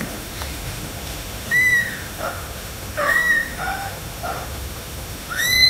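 Young British shorthair kittens mewing: three loud, high-pitched mews, the last near the end, with shorter, softer calls in between.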